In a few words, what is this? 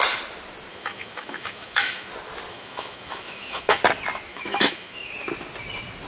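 gunshot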